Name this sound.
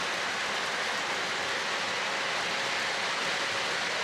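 model train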